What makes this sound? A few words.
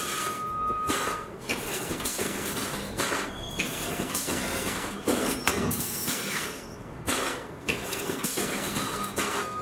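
welding machine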